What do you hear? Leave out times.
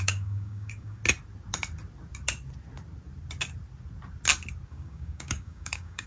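Stitched Steel Alien balisong being flipped.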